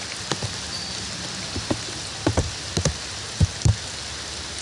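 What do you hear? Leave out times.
Steady rain hissing.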